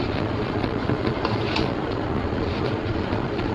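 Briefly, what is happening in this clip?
Metal spoon stirring a soft semolina and potato mash in a plastic bowl: scattered light clicks and scrapes of the spoon against the bowl.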